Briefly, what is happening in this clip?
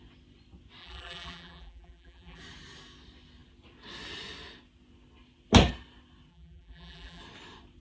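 Breathing during a set of calf raises.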